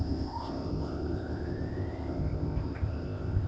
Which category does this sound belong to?
Sound effects > Vehicles